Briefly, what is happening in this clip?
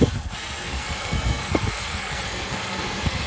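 Cordless drill boring an 8 mm hole through about 10 mm of jet ski hull plastic.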